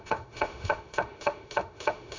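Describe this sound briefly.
Chef's knife chopping a red onion on a wooden butcher-block cutting board.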